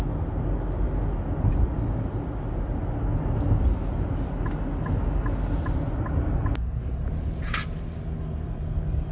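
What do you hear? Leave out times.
Steady low rumble of tyre and engine noise inside a car cabin, driving on a snow-covered highway.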